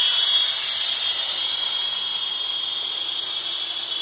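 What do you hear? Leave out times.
High-pitched electric whine of a WL Toys V913 RC helicopter's motor and rotors.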